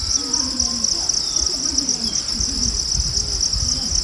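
Steady, high-pitched chorus of insects buzzing with a fine rapid pulse, with faint distant voices low underneath.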